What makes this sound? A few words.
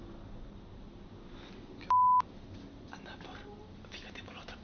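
censor bleep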